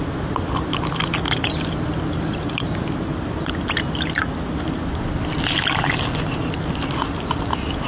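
Water poured from a plastic bottle into a small steel cup and then tipped into a bowl of flour, with scattered light clicks and knocks as the bottle and cup are handled.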